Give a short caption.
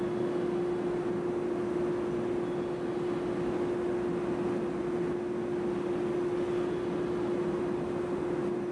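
A 413 series electric train stands at the platform with a steady hum over a background rumble.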